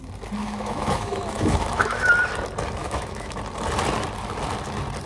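Clear plastic packaging rustling and crinkling in irregular crackles as a bagged pair of clogs is handled and unwrapped by hand.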